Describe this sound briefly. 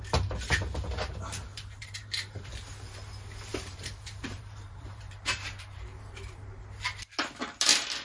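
Intermittent clicks, knocks and clatter of hand-tool work on an aluminium frame.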